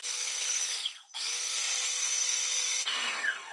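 Electric food processor motor whirring as its blade chops dried sorrel (hibiscus) petals finely, in two bursts with a short break about a second in. Its whine falls away as it spins down near the end.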